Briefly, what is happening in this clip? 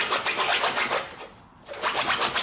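A French bulldog digging at the mesh fabric of a raised dog cot.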